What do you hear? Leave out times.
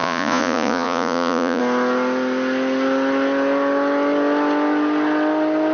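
A 3-litre BMW E30 hillclimb race car at full throttle, its engine note climbing hard.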